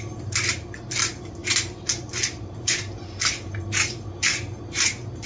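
Pepper mill grinding black pepper: a run of short, crisp, crunchy strokes at about two a second, one for each twist of the grinder, over a faint steady low hum.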